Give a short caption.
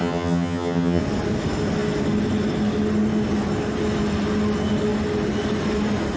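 Grain hopper wagons of a freight train rolling steadily past, a continuous rumble and clatter over a steady low hum.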